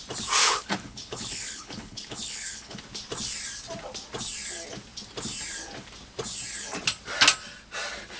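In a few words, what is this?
heavy breathing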